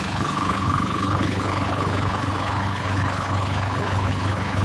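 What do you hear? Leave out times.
A machine's motor running steadily and loudly.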